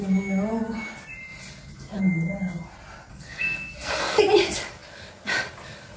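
A person's voice making wordless sounds: two drawn-out hummed or sung notes in the first few seconds, then several short breathy bursts like gasps or puffs of breath near the end.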